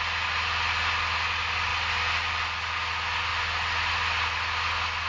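Steady drone of a Cessna 172's engine and propeller with rushing airflow, heard inside the cockpit in flight.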